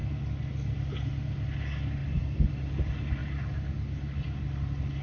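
A diesel engine idles steadily as a low hum, with a couple of light knocks about two and a half seconds in.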